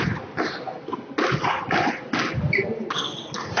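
Squash rally: a string of sharp hits as the ball is struck by rackets and bounces off the court walls, with short squeaks of shoes on the wooden court floor.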